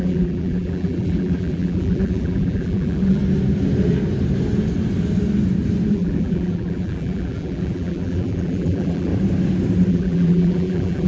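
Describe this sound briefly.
Freight cars of a Canadian National train rolling past: a steady rumble of steel wheels on the rails, with a low hum that swells and fades a few times as the cars go by.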